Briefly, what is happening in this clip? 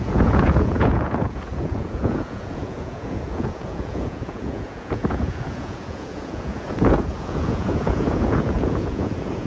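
Blizzard wind blowing in gusts, with repeated blasts of wind buffeting the microphone.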